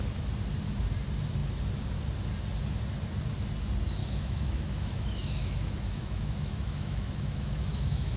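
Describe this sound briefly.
Outdoor background ambience: a steady low rumble and a steady high hiss.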